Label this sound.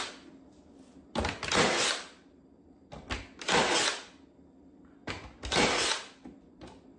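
nail gun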